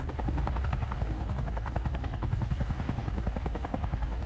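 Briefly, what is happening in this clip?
Multirotor drone's propellers whirring steadily, a dense, even buzz with a strong low hum.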